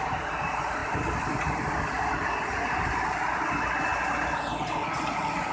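Tandem steel-drum asphalt roller's diesel engine running steadily as the roller drives slowly over freshly laid asphalt.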